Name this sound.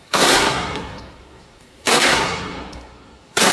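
pistol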